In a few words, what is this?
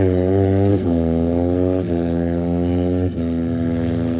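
drone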